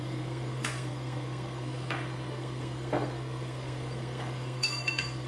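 Light clinks of tableware: a few soft taps, then a pair of bright ringing clinks about four and a half seconds in, over a steady low hum.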